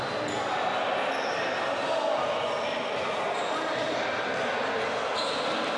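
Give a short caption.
Basketballs bouncing on a hardwood gym floor amid the bustle of a live game, echoing around a large indoor hall.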